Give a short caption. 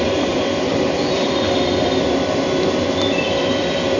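Close sound of a JR West 113-series electric train.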